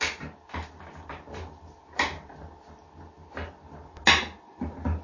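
Frosted plastic cover of a round ceiling light being pressed back onto its fitting and handled with a screwdriver: irregular sharp plastic clicks and knocks, a few loud ones among lighter taps.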